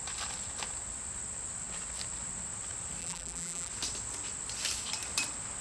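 Insects trilling in one steady high tone over a low outdoor rumble, with a few soft clicks and rustles, the loudest just before the end.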